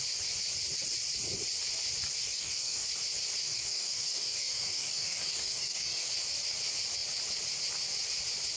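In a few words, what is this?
cicada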